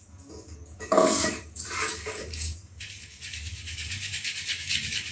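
A steel mixer-grinder jar knocked against a flour sieve to empty out ground peanut powder, with a sharp clink about a second in and a few lighter knocks after it. The powder is then shaken through the sieve's mesh as a steady, rapid rasping rustle for about two and a half seconds.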